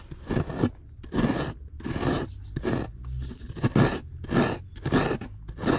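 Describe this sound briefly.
Fresh coconut meat being grated by scraping a coconut half over the serrated metal blade of a stool-mounted coconut grater.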